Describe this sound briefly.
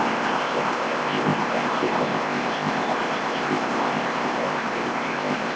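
River water flowing with a steady rushing hiss.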